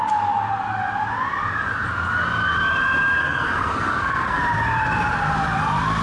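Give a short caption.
A large vehicle's engine running steadily in traffic.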